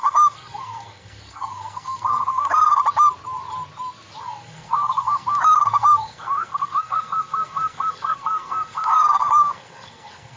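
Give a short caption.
Zebra dove (perkutut) singing.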